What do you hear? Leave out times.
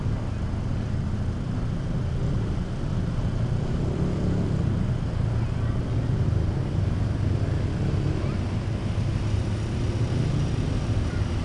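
Motorcycle engine running steadily while riding, with road and wind noise rushing over the microphone on the bike.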